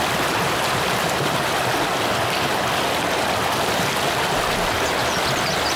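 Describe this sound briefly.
Rocky mountain creek rushing and splashing, a steady loud hiss of water.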